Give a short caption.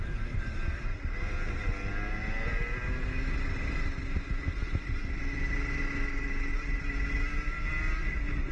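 Rotax hire kart engine heard onboard at racing speed, its note repeatedly climbing as it accelerates and dropping as it lifts for corners.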